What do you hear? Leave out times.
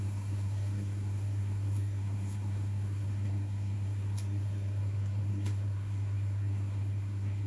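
A steady low hum throughout.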